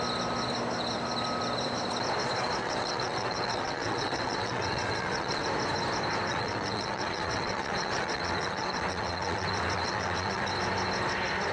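Crickets chirping in a steady, evenly pulsing high trill, about four pulses a second, over a faint low hum.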